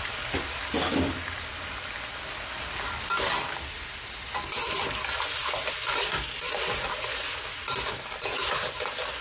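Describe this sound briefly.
Steamed lobster pieces sizzling in hot oil and sauce in a wok, stirred with a metal spatula that scrapes and knocks against the pan again and again.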